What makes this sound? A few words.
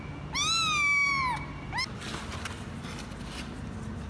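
kitten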